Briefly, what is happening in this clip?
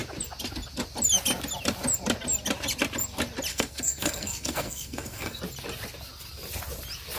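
Manual backpack sprayer spraying tick poison onto a calf.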